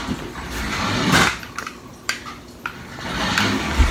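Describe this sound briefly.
Small electric RC stunt car running across a tile floor: a hissing whir of its motor and wheels.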